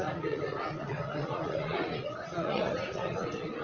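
Indistinct chatter of several voices talking at once, steady throughout with no single clear speaker.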